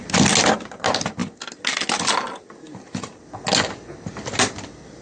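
Plastic Lego bricks clacking as a homemade Lego rocket model comes apart: a handful of sharp clacks spread over about four seconds, the loudest about half a second in.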